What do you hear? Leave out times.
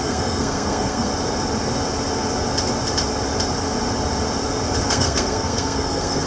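Steady interior noise of a double-decker bus's upper deck at highway speed: engine drone, road noise and air-conditioning hiss, with several short rattles.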